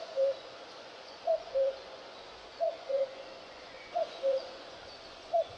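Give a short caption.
Cuckoo calling its falling two-note 'cuck-oo'.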